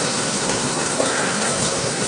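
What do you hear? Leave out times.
Shower water running steadily, spraying and splashing.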